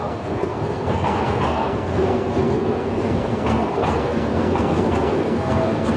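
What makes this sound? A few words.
subway train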